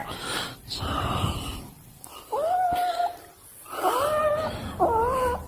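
Domestic cat meowing. The end of one meow comes right at the start, then three meows follow about a second apart in the second half, the last one wavering up and down.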